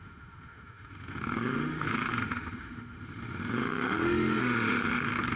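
Motorcycle engine revved up and let back down three times, starting about one and a half seconds in, each rev a rise and fall in pitch; the last rev is the loudest.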